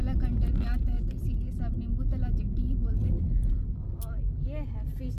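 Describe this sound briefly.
Steady low rumble of a car driving, heard from inside the cabin.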